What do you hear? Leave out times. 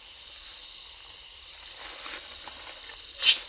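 Steady high-pitched insect drone in the forest, with faint rustling in dry leaf litter. Three short, sharp, loud sounds come through it.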